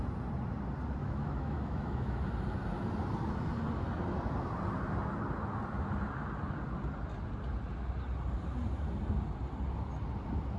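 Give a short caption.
Steady low rumbling outdoor noise, even throughout, with a few faint ticks.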